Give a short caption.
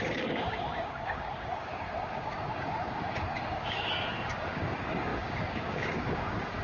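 City street traffic heard from a moving vehicle: engine and road noise run steadily.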